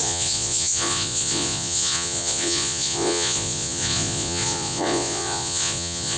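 Whole spices and cumin sizzling gently in ghee in a clay pot, with a metal spoon stirring and scraping against the pot and scattered small pops and clicks. The flame is low, so the cumin has not yet started to crackle.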